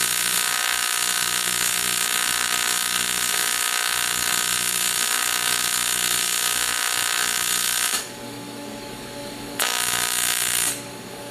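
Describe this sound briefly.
AC TIG welding arc on aluminum plate.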